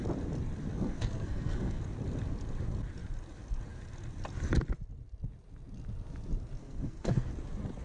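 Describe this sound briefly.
Wind buffeting the microphone and tyres rumbling on asphalt as a mountain bike is ridden along a street, with a few sharp knocks from the bike.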